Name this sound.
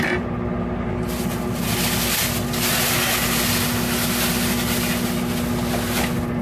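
oven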